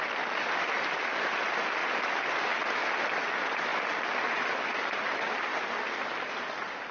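Audience applauding: a steady patter of many hands clapping that tapers off near the end.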